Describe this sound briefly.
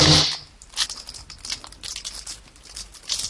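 A shrink-wrapped plastic Blu-ray case being handled and turned over, its cellophane wrap crinkling.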